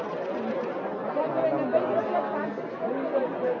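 Overlapping chatter of many voices, with no single voice standing out.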